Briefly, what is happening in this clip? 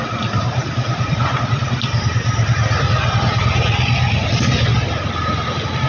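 Street traffic.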